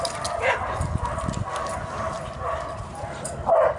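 Puppies at play: one puppy gives a single short, loud yip near the end, with a fainter yip about a second in.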